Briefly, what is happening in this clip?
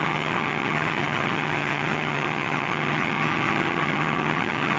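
Rice thresher driven off the power take-off of an Al-Ghazi 65 hp tractor, running steadily under load as rice bundles are fed in, together with the tractor's diesel engine working hard to turn it.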